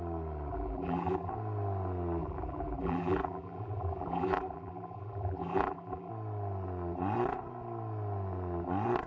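Audi S1's 2.0 TFSI turbocharged four-cylinder through a Remus non-resonated cat-back exhaust, revved in about seven short, sharp blips. The revs climb quickly and fall away slowly each time, with a crack from the exhaust at each peak.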